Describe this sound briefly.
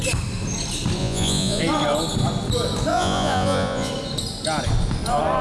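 Indoor basketball game in a large echoing gym: a basketball bouncing on the hardwood court in repeated thuds, sneakers squeaking, and players' voices calling out across the hall.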